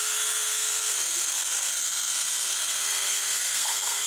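DeWalt DW390 alligator saw with twin reciprocating blades, its electric motor running steadily at full speed with a steady whine while it cuts scrap wooden boards.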